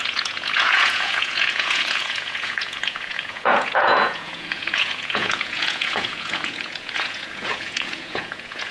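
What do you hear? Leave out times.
Wooden spoon stirring rigatoni in a nonstick frying pan, with a light sizzle from the hot pan and frequent soft taps of the spoon on the pan.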